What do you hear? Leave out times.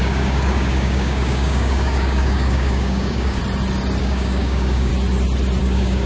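Heavy-haul trucks' diesel engines running in a steady low drone as the convoy moves.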